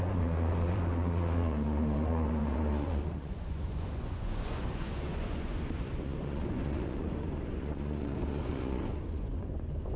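The jet kayak's 17 hp engine runs at a steady pitch, then stops about three seconds in. After that there is only wind buffeting the microphone.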